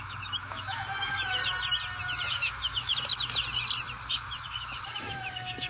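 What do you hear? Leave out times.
A brood of five-day-old Cornish Cross meat chicks peeping.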